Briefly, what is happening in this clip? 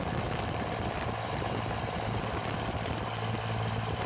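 1963 Fordson Super Dexta tractor's three-cylinder diesel engine running steadily while driving along the road, heard from the driver's seat close to the upright exhaust stack.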